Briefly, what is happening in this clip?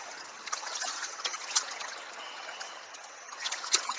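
River current rushing and splashing around a wading angler.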